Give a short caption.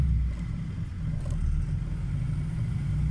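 Volksbus 9-160 diesel bus engine heard from inside the cabin: a low, steady rumble that stays quieter for most of the time.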